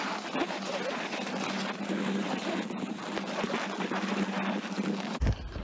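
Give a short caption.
Plastic sled sliding over snow as a rope tow pulls it uphill, a steady scraping hiss with rope and handling noise on the phone.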